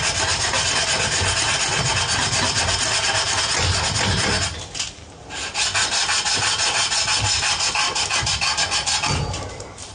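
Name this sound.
emery cloth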